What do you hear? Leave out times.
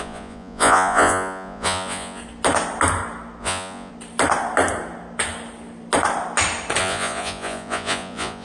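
Table tennis ball clicking off the table and a rubber-faced paddle during repeated backhand flick drills.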